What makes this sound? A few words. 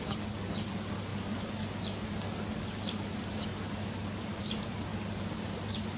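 sparrow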